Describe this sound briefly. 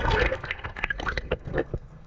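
Seawater splashing and gurgling against a swimmer's GoPro as it goes under and breaks the surface, in irregular surges.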